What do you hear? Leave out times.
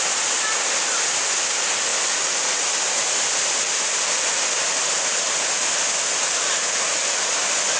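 Steady loud rush of a large waterfall.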